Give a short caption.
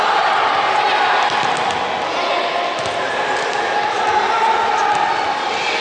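An indoor football being kicked and bouncing on the wooden floor of a sports hall, with short sharp knocks scattered through, under voices calling out across the reverberant hall.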